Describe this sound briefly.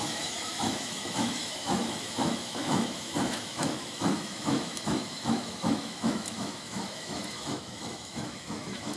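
Southern Railway S15-class steam locomotive No. 847 starting away.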